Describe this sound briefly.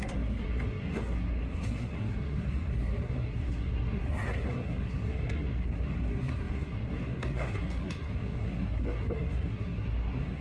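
Scattered metal clinks and clicks of tools and parts being handled in a Case backhoe's engine bay during fan belt tensioner work, over a steady low rumble.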